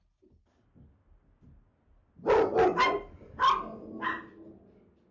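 A dog barking: a quick burst of four or five loud barks, starting almost two and a half seconds in.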